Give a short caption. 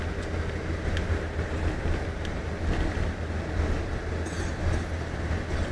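Steady low rumble of a moving road vehicle, engine and tyre noise heard from on board.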